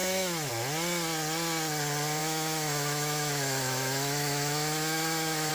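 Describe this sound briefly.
Stihl MS461 two-stroke chainsaw with a 32-inch bar running at high speed while cutting through a log.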